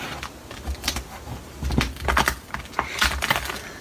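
Scattered light clicks and taps from hands at work, with a sharper click about three seconds in and a louder one near the end.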